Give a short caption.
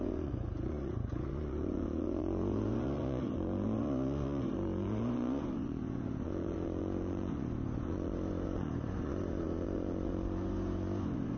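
KTM 450 dirt bike's single-cylinder four-stroke engine pulling under load.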